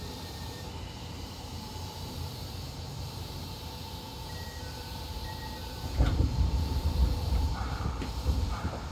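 Eidan 7000 series subway train running, heard from inside the car: a steady low rumble with faint thin tones above it, then a louder stretch of clattering and thuds from about six seconds in.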